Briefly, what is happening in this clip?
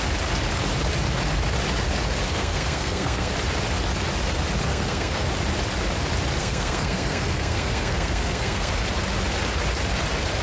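Steady rain shower pattering on garden foliage, an even hiss of drops with a low rumble beneath.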